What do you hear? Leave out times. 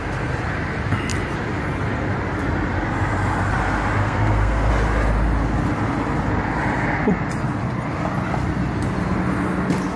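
Street traffic: a motor vehicle's engine running close by.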